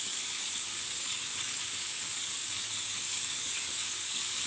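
Chicken pieces frying in hot oil in a pan, a steady high sizzle, as a metal spatula turns them.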